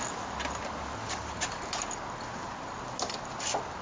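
A DJ controller and its dangling cables being handled and lifted out of a car's back seat: scattered light clicks, knocks and rattles, the sharpest pair a little after three seconds in.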